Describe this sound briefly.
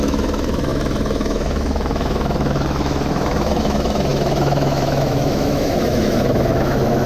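Police helicopter hovering low overhead, its rotor and turbine giving a loud, steady drone.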